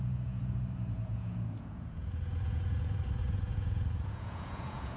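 Low, steady engine rumble of motor vehicles, which changes abruptly about a second in to the wash of passing road traffic.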